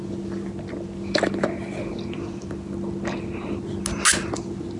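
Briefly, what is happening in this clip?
Close-up mouth sounds of eating an ice lolly: scattered sharp smacks and clicks of lips, tongue and teeth on the ice, with quiet stretches between, over a faint steady hum.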